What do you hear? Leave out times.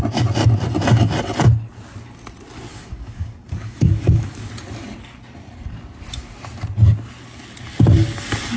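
Metal hive tool scraping and rasping across a wooden Layens hive frame and its comb of dead bees, in several bouts of quick strokes.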